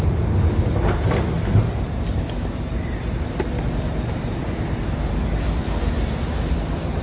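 Alstom Movia R151 metro train pulling out of the station: a steady low rumble of the train running, with a couple of sharp clicks.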